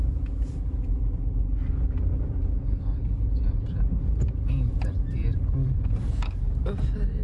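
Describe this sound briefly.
Inside a Toyota car's cabin while it is being driven slowly: steady low engine and road rumble with a constant hum, with a few light knocks and clicks.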